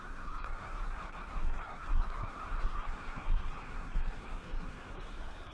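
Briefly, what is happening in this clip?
A vehicle passing on the road alongside.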